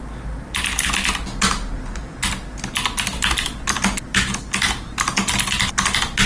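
Typing on a computer keyboard: quick runs of keystrokes with short pauses between them, starting about half a second in.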